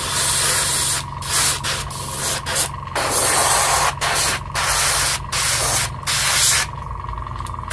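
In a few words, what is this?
airbrush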